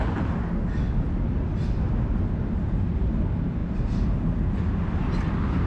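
Steady rumble of city traffic, with a few brief higher-pitched sounds scattered over it.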